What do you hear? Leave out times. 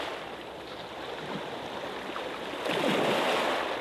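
Small sea waves lapping onto a pebble beach.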